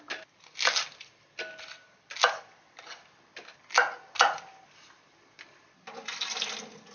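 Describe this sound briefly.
Kitchen knife striking a wooden cutting board.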